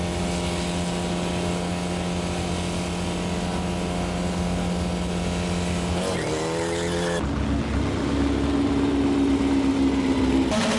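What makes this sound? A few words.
drag car engine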